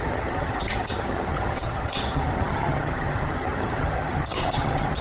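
Barber's scissors snipping through a section of wet hair held between the fingers: a few quick, sharp snips about a second in, then another run of snips near the end.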